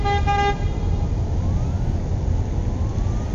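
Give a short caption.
A vehicle horn honking again and again over steady traffic and engine noise.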